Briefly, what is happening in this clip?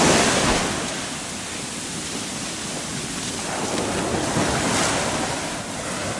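Sea surf breaking on a beach.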